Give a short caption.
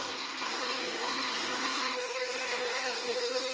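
AIRSEE cordless handheld vacuum cleaner running steadily: a high motor whine over an airflow hiss, with rough rubbing as the nozzle drags over the surface.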